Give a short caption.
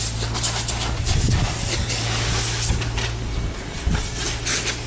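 Rubbing and handling noise on a handheld camera's microphone while walking, with scuffs and scrapes over a steady low hum.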